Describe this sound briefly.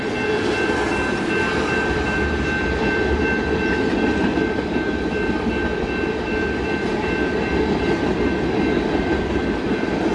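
Freight train cars rolling past a grade crossing: a steady rumble of steel wheels on rail with clickety-clack over the joints.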